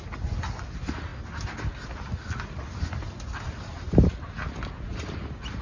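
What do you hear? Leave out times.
Footsteps on a sandy dirt orchard track, irregular soft steps over a steady low rumble.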